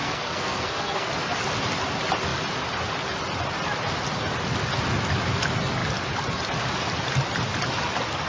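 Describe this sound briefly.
Steady rushing noise of wind on a Video 8 camcorder's microphone and water washing along a passing Great Lakes freighter's hull.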